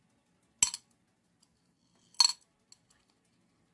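Two small metallic clinks about a second and a half apart: lead air rifle pellets set down on a thin metal pellet-tin lid, each with a brief ring.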